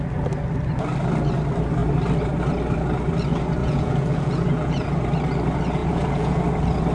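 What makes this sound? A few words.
boat engine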